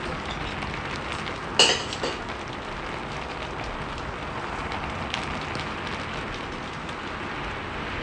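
Steady hiss of heavy rain. About one and a half seconds in, a plastic serving ladle is set down in a metal pan with a sharp clink, followed by a smaller tap.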